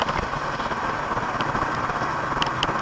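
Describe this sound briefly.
Steady road and wind noise of a car cruising on a highway, heard from inside the cabin through a dashcam, with a few faint clicks.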